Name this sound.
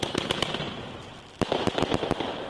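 fireworks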